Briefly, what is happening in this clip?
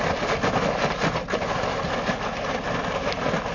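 Riding lawn mower engine running as a television set is dragged over a gravel driveway behind it: a loud crunching, crackling scrape of stones that starts suddenly and slowly fades as the mower moves away.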